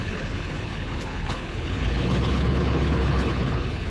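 GMC pickup's diesel engine running under load as it tows a travel trailer off a dirt campsite, with a low rumble that grows louder about two seconds in.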